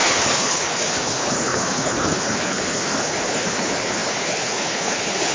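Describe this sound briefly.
Pacific Ocean surf breaking and washing up a sandy beach, rising and falling with each wave in about four surges.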